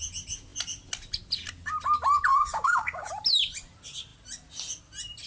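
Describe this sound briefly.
White-rumped shama singing.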